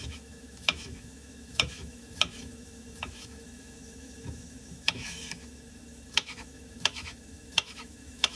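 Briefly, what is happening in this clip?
Kitchen utensil sounds: a utensil clinking and scraping against dishes or a pan with scattered sharp clicks.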